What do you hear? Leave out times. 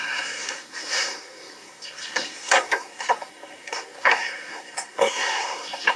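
Hand tools clinking against metal: a socket and wrench tapping and knocking on the power steering line fitting and each other.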